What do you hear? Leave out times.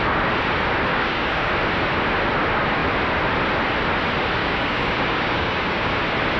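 Loud rush of wind and propeller wash on the onboard camera's microphone of a Multiplex Easy Glider Pro RC motor glider while its electric motor runs at power.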